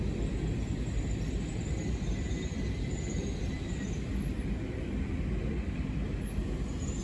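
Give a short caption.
Hitachi Azuma high-speed train running slowly into the platform, a steady low rumble that grows a little as it draws near.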